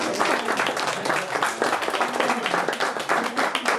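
A small audience applauding, many hands clapping steadily, with voices talking over it.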